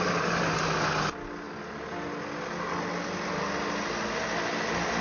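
Hyundai Solati campervan's engine running, a steady hum with road noise. It changes abruptly about a second in, then grows gradually louder as the van drives toward the microphone.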